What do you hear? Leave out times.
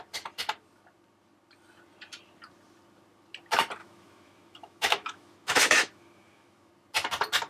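Keystrokes on a Commodore 64 keyboard, typed in short bursts as commands are entered.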